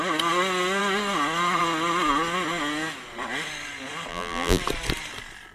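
2000 Honda CR125's two-stroke single-cylinder engine revving hard, its pitch wavering up and down and climbing again after a brief dip. About four and a half seconds in there are two sharp knocks as the bike comes down and crashes, and the engine sound then fades away.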